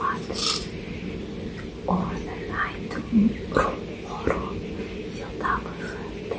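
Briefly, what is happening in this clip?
A woman whispering close to the microphone in short, breathy bursts, with small mouth clicks between them.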